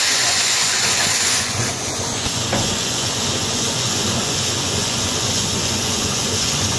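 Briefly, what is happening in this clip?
Water from an uncapped artesian well, flowing freely under about 6 psi, gushing from the open casing and splashing, heard as a steady hiss and rush.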